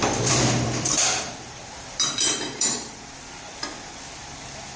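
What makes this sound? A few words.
rod bending machine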